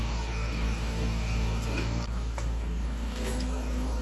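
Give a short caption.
Heavy diesel engine of a Sany excavator running steadily under work.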